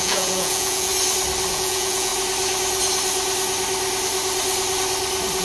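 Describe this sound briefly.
Compressed air hissing steadily from a gravity-feed spray gun as paint is sprayed onto a car fender, over a steady machine hum.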